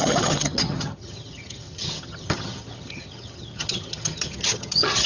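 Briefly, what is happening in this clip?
Hand saw cutting through a green tree branch in quick, even back-and-forth strokes.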